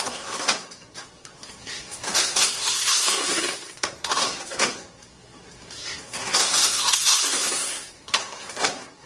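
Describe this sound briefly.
Quarters pouring and clattering into a bucket as coin boxes from coin-operated washers are emptied, in repeated bursts.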